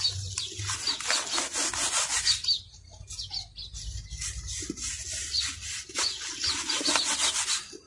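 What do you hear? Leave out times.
Bare hands crushing dry, dusty charcoal cup-shaped blocks and rubbing the powder between the fingers in a plastic tub.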